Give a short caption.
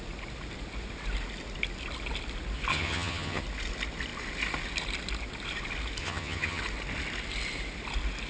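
Kayak paddle dipping and splashing in choppy sea water, in small irregular splashes, over a steady low rumble of wind on the microphone.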